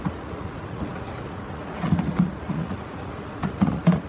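Gloved hands handling a plastic grid mounting board with a moss ball on it, set on a plastic box: a few short knocks and rubs in two clusters, about two seconds in and again near the end, over a steady hiss.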